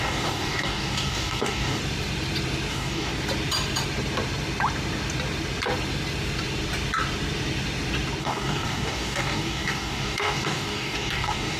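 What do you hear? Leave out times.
Scattered light clicks and clinks of metal canning lids and screw bands being set and turned onto glass mason jars, over a faint low hum.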